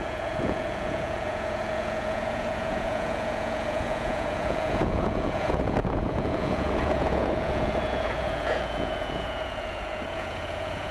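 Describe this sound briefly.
Motorcycle cruising at steady speed: the engine runs with a constant hum under a heavy rush of wind buffeting the microphone.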